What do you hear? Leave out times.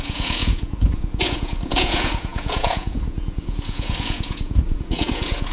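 Dry kibble scooped with a plastic cup and poured into a large plastic container.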